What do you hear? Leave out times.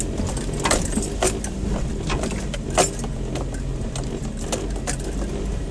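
An off-road 4x4 engine running at low revs while the vehicle crawls up a rough dirt track. Frequent knocks and rattles come from the vehicle jolting over the ruts.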